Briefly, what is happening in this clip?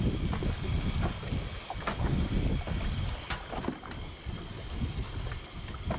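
Strong wind buffeting the microphone, a loud low rumble that rises and falls, with scattered sharp clicks and knocks throughout.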